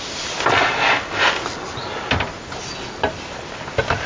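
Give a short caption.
Wooden fold-out worktop board being lifted and fitted onto its cabinet: several separate wooden knocks and clunks.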